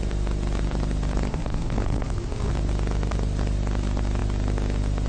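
Steady electrical hum and hiss, the background noise of an old TV soundtrack, with scattered faint crackles.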